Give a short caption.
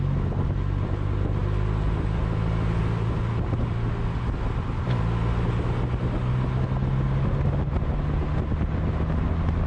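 2012 Fiat 500 Abarth's turbocharged 1.4-litre four-cylinder engine driving on the road, its note rising and falling several times, under wind buffeting and tyre noise from a microphone mounted low beside the front wheel.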